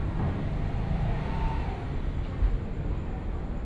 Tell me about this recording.
Walking in the traditional market, traffic sound, Binaural recordings, Sony PCM D100+ Soundman OKM II